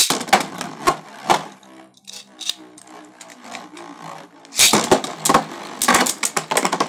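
Beyblade spinning tops launched into a plastic Beyblade stadium. A burst of sharp clacks as they land, then a steady whirr as they spin. From about five seconds in, rapid clattering as the tops clash with each other and the stadium walls.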